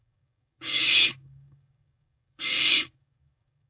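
Barn owl owlets' hissing food-begging calls ('snores'): two harsh hisses about half a second each, nearly two seconds apart.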